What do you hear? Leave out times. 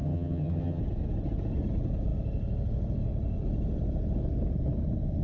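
Indian Chief Bobber's V-twin engine running as the motorcycle rolls at low speed, a steady low rumble.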